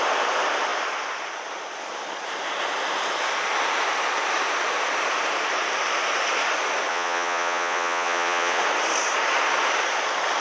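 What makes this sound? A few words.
ocean waves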